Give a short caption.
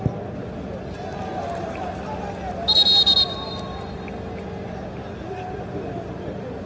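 Voices and shouts from players and the crowd at a football match.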